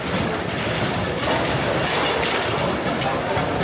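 Steady din of a busy foosball tournament hall, with scattered knocks of balls and rods from tables in play.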